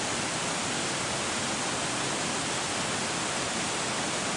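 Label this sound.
waterfall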